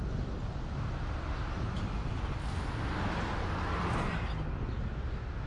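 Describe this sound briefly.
Wind rumbling steadily on the microphone of an action camera mounted on the hood of a moving Jeep, mixed with road noise.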